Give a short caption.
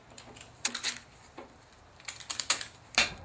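Table saw running steadily while a plexiglass disc is turned against the blade.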